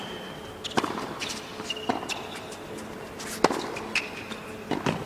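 Tennis rally on a hard court: sharp racket-on-ball strikes and ball bounces a second or two apart, with short high squeaks of shoes sliding on the court between shots.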